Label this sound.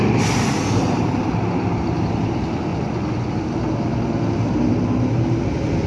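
bus engine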